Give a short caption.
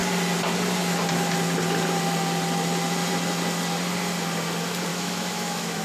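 Hitachi Zaxis 200-5G excavator's four-cylinder diesel engine and hydraulics running steadily under load as the bucket digs and pushes soil, the engine note dipping briefly now and then as the load changes.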